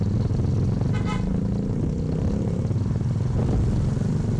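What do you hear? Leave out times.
A road vehicle's engine running steadily under wind rush on the microphone while riding along.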